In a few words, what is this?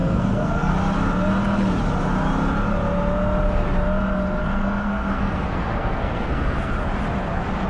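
truck engine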